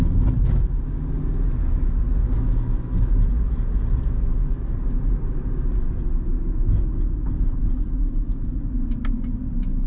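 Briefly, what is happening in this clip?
1997 Honda Civic 1.4i's four-cylinder petrol engine and tyre noise heard from inside the cabin while driving.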